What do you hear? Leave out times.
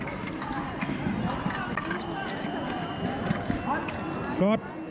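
Épée fencing bout.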